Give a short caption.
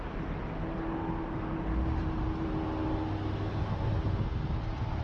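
Car driving along town streets: steady engine and tyre noise with wind buffeting the microphone.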